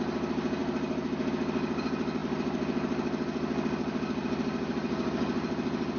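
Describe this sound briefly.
A sawmill's engine running steadily.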